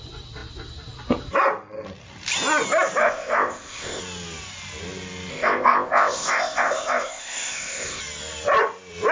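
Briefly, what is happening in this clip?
A husky vocalizing in three groups of short, pitched yowling barks.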